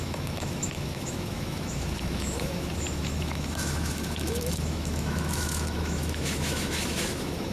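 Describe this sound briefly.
White-tailed deer eating shelled corn from a hand: a few sharp crunches and some rustling in dry leaves, over a steady low hum with short bird calls now and then.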